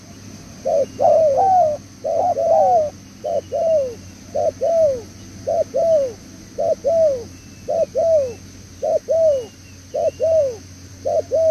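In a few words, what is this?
dove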